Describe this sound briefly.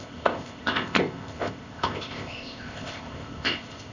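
Metal spoon stirring thick glutinous rice for biko in a stainless steel pot, scraping and knocking against the pot in irregular clacks.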